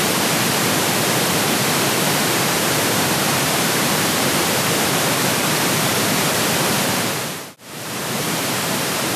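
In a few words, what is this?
pink noise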